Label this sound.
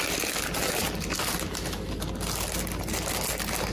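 plastic bag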